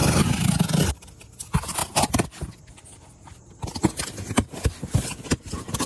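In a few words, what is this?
cardboard box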